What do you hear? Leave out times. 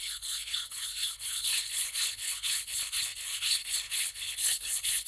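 Santoku knife blade scraped rapidly back and forth on a coarse whetstone, a dense rhythmic rasping of steel on stone, grinding out chips along the edge.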